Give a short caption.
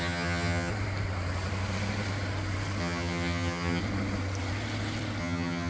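Outboard motor running at a steady pitch, its propeller churning the shallow water into a rushing spray, fading slightly as the boat pulls away.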